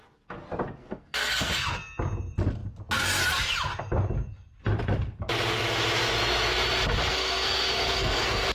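Makita cordless circular saw cutting mahogany board in several short bursts, the blade whining as it spins down between cuts. Near the end a longer steady saw run of about three seconds stops abruptly.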